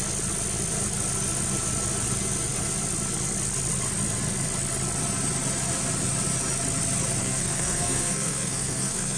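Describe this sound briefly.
Westland Wasp helicopter's Rolls-Royce Nimbus turboshaft and rotor running, heard from inside the cabin: a steady low drone with a constant high turbine whine.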